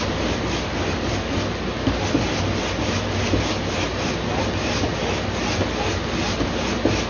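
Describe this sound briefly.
Paintbrush stroking wet acrylic paint back and forth across a canvas board: a faint, quick, regular brushing scratch.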